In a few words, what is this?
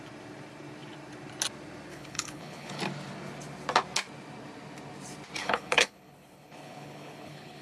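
handling noise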